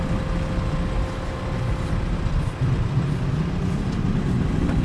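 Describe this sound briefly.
Renault Master van's 2.3 dCi diesel engine idling with a steady hum, under an uneven low rumble.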